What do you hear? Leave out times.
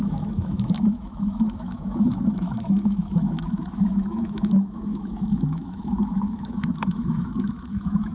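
Muffled, churning water sound of a camera in the sea while snorkeling, heavy in the low range, with scattered sharp clicks throughout.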